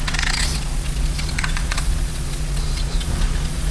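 Small clicks from an egg timer being set by hand: two quick runs of faint clicking, each about half a second, in the first two seconds, over a low steady hum.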